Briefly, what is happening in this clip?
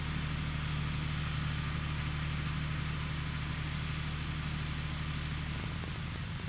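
Tractor diesel engine running steadily while pulling a stubble plough through the field.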